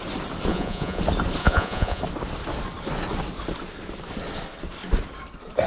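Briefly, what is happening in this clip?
Mountain bike descending a forest dirt singletrack at speed: tyres rolling over dirt and roots, the bike clattering and rattling over bumps, with wind rushing over the camera's microphone.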